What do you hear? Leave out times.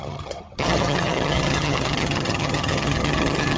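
Petrol-engined wood chipper running, its engine and cutting mechanism making a steady loud mechanical noise.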